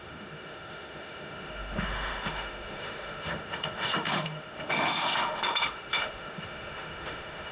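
Light metallic clinks and scraping from handling bronze feed nuts on a steel lead screw, with a quick cluster of clinks about four and a half seconds in.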